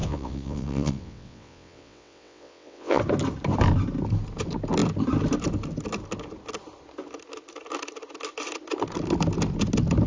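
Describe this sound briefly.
Metal tools and small hardware clinking, scraping and clicking in irregular bursts as a circuit breaker's terminal is wired and its nut tightened with a wrench.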